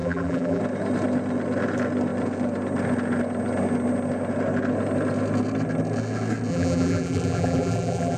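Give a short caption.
Scratchbuilt 5-inch gauge Whitcomb ride-on locomotive running along the track.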